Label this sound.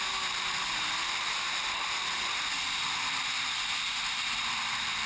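motorcycle engine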